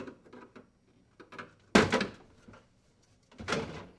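Plastic clicks and knocks as a refrigerator's water reservoir access panel is pried off its mounting posts with a flathead screwdriver. The loudest knock comes about two seconds in, with another near the end and small ticks between.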